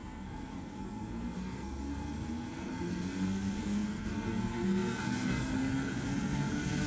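Czech class 460 'Tornádo' electric multiple unit pulling away and passing close by, its traction motors whining in several tones that rise in pitch as it gathers speed, getting louder throughout.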